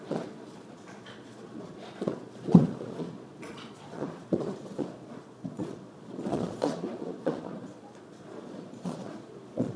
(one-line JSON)
{"title": "winter works", "date": "2011-01-19 13:55:00", "description": "Soundscape of an office windowsill. Shovellers of snow work on the roof to get it down before it falls down on someone. A man down on the street whistles when a pedestrian is passing by and the shovellers get a break. The work in the office goes on simultaneously.", "latitude": "58.38", "longitude": "26.71", "altitude": "71", "timezone": "Europe/Tallinn"}